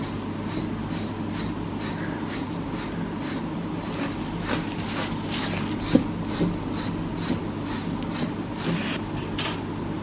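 Steel nail nippers cutting and scraping away a thickened, fungus-infected toenail: a run of small clicks and crunches that come more often in the second half, with one sharp snip about six seconds in. A steady low hum runs underneath.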